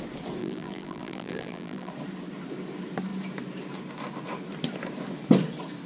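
Fillet knife slicing along a crappie's backbone on a plastic cutting board: faint wet scraping with small clicks, and one sharper knock about five seconds in.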